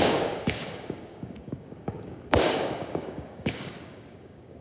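Aerial firework shells bursting: two loud booms about two and a half seconds apart, each echoing out, with smaller pops and faint crackling between them.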